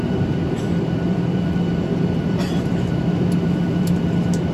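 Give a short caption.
Steady cabin noise inside a Boeing 737-800 in flight: the CFM56-7B jet engines and the airflow past the fuselage make an even, unchanging rush with a low drone and a faint high whine.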